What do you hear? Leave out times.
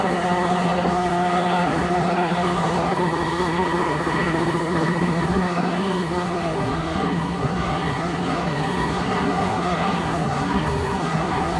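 Automatic platen die-cutting machine for corrugated and duplex board running.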